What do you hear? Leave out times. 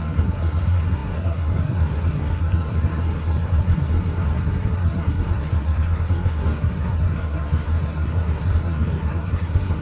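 Steady drone of a laminar flow hood's blower running continuously, a low hum with a faint steady whine above it.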